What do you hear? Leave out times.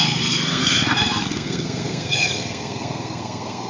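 A motor vehicle passes.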